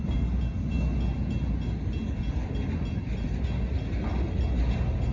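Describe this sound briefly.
Freight cars of a slow Portland and Western train rolling past on the rails, a steady low rumble.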